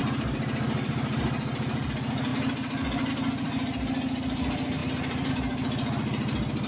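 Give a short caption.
A small engine running steadily at idle, its pitch dipping slightly a couple of times, with scattered light clicks.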